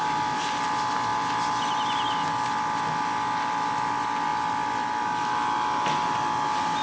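A steady machine-like hum with a few fixed tones, unchanging throughout. A faint short bird trill comes about one and a half seconds in.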